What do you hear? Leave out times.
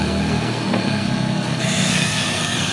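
Optician's hand lens edger running, an eyeglass lens pressed against its grinding wheel in short passes.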